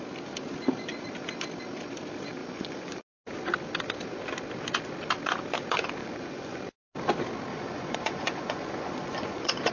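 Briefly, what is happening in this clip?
Plastic Lego bricks being handled and snapped together: an irregular run of sharp clicks and snaps, some much louder than others, broken by several brief dead-silent gaps where the footage is cut.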